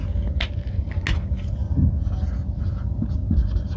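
Two sharp clicks about two-thirds of a second apart, then faint scratchy strokes of a pen writing.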